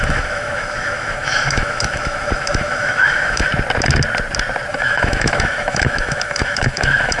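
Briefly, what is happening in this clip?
Mountain bike rolling along a dirt singletrack with a steady whir.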